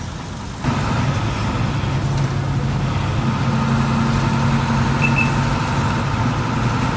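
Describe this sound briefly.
Hino AK76 city bus's diesel engine running as the bus drives, heard from inside the cabin with road and traffic noise through the open windows.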